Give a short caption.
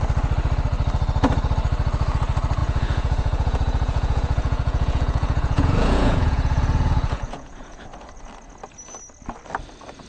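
Motorcycle engine dropping from light revs to a steady idle as the bike rolls to a stop.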